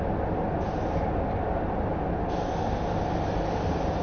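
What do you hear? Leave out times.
Paint spray booth's ventilation fans running with a steady, loud drone.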